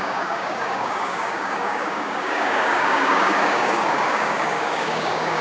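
Road traffic noise: a car passing, its tyre and engine noise swelling about halfway through and then easing off.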